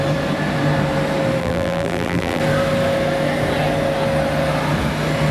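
Steady machine drone with a constant mid-pitched whine over a low hum.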